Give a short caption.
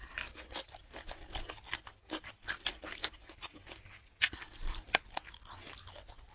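Close-miked mouth sounds of a person eating: steady chewing with many sharp, crisp crunches throughout.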